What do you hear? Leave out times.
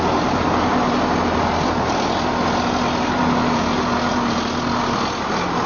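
Several diesel tractor engines running steadily under load as the tractors, linked by a tow chain, pull through deep mud.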